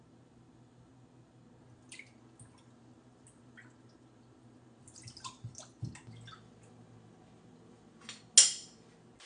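Wet towels being stirred with a wooden spoon in a stainless steel sink of water: soft drips, small splashes and light clicks, with one sharp splash or clatter near the end. It then cuts abruptly to a steady faint hiss.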